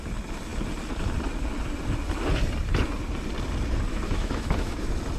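Mountain bike rolling fast down a gravel flow trail: wind rumbling over the camera microphone, with the tyres crunching on loose stones and the bike rattling, and a couple of sharper knocks about two and a half seconds in.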